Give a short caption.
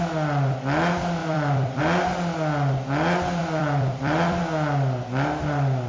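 Proton Persona's four-cylinder engine revved through a new full stainless-steel exhaust with a 4-2-1 extractor.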